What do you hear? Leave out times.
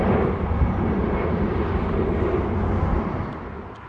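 Jet airliner passing.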